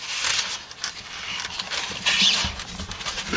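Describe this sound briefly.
A person breathing hard while working with arms overhead.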